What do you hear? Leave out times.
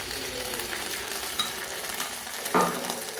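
Egg, vegetables and sauce sizzling in oil in a steel wok, a steady frying hiss.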